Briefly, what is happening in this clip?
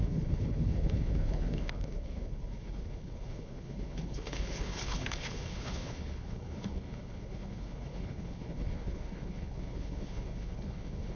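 Car cabin noise while driving: the engine and tyres run with a steady low rumble.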